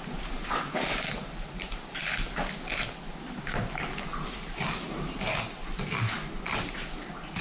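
Fillet knife cutting through northern pike flesh in short strokes, about one every two-thirds of a second.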